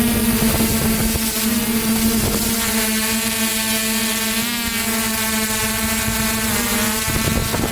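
Electric motors and propellers of a battery-powered RC aircraft, heard from its onboard camera: a steady hum at one pitch with many overtones, wavering briefly mid-way. Near the end the hum fades under rushing wind noise on the microphone.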